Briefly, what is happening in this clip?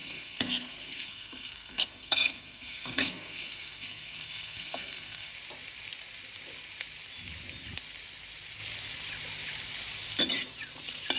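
Sliced onions sizzling in a steel wok, with a metal spatula scraping and clacking against the pan in quick, irregular strokes over a steady frying hiss.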